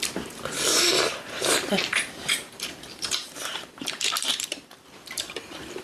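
Close-up eating sounds at a meal: chewing and mouth noises with scattered sharp clicks, and a longer noisy stretch about half a second in.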